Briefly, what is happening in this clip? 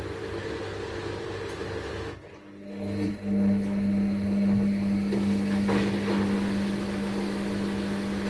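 Hisense front-loading washing machine running.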